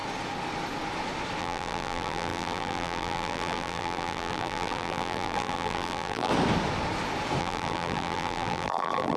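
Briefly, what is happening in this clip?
Bowling ball rolling down the lane with a steady rumble that slowly grows louder.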